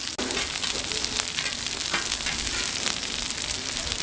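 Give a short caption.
Donggeurangttaeng, small Korean meat-and-vegetable patties, sizzling in oil on a flat griddle in a steady high hiss.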